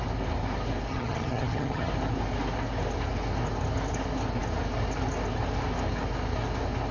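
Bosch front-loading washing machine running a 90° drum-cleaning wash: a steady low hum of the motor and turning drum, with water sloshing inside.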